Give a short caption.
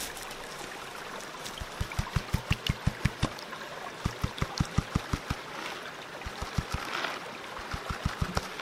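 Water sloshing in a plastic gold pan as a test sample is panned.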